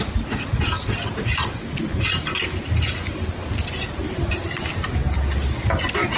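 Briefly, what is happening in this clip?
Footsteps of sandals on a paved street.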